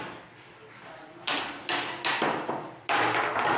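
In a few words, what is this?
tray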